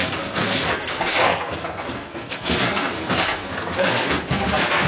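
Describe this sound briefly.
Table football game in play: a dense, continuous clatter of the ball being knocked by the figures and the rods banging and rattling against the table, over the busy din of a hall with other tables in play.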